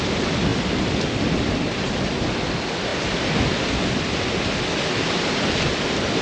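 Steady rushing noise with a low rumble underneath and no distinct events.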